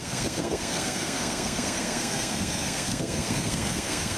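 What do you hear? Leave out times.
Pacific Ocean surf breaking and washing over shoreline rocks: a steady rush of foaming water.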